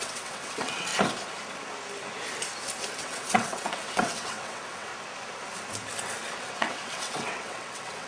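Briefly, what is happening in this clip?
Long carving knife sawing through a roast pork loin on a wooden board: faint scraping, with a few short knocks and clicks scattered through.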